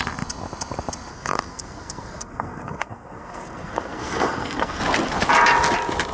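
Hoofbeats of a horse trotting on a rubber-chip arena surface, growing louder as it passes close by in the second half, with scattered sharp knocks, the loudest about halfway through.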